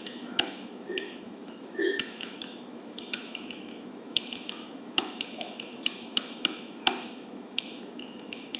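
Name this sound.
computer clicks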